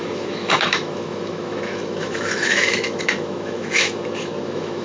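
Plastic honey bottle being opened by hand: a couple of sharp clicks from the cap, a short rising squeaky scrape about halfway through, and another click near the end.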